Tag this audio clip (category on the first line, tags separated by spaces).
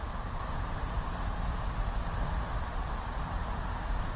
Soundscapes > Nature
phenological-recording nature alice-holt-forest raspberry-pi field-recording soundscape natural-soundscape meadow